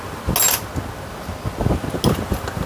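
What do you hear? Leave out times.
Metal tools and parts being handled at a car starter motor.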